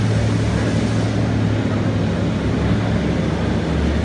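Olympia ice resurfacer running along the boards while laying its flood water, a steady low machine hum that drops a little in pitch about three and a half seconds in.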